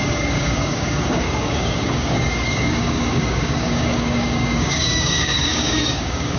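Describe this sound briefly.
Steady machine-like rumble and hiss of background noise.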